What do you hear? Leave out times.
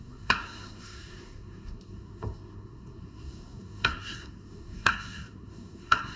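Kitchen knife slicing mushrooms on a wooden cutting board.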